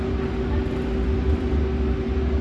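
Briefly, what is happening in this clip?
Steady machine hum in a small room: a constant low rumble with two steady humming tones and a soft hiss over it, no change throughout.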